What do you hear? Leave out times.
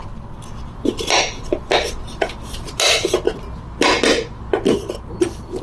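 Metal camping cookware and a wooden slat tabletop being handled and set onto a steel Stanley lunch box.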